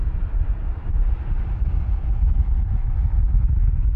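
Strong wind buffeting the microphone in a deep, gusty rumble, over the faint, steady noise of a distant jet airliner's engines on approach.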